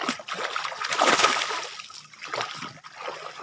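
Water splashing in irregular bursts, loudest about a second in.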